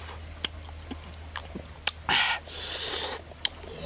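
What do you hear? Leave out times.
Close-miked eating sounds.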